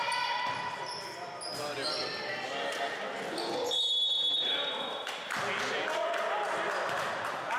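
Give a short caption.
Basketball game in an echoing gym: the ball bouncing on the hardwood floor, sneakers squeaking, and players calling out.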